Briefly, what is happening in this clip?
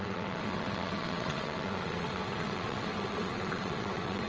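Bitelli BB650 asphalt paver's diesel engine running steadily at close range.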